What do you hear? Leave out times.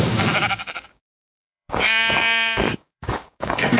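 A Minecraft sheep's bleat.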